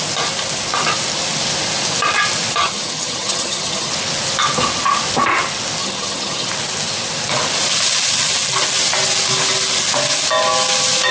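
Chopped onion, garlic and green chillies frying in hot oil in a stainless steel wok, a steady sizzle, with short clinks and scrapes of a spoon and spatula against the pan in the first half. The sizzle grows louder about two thirds of the way in.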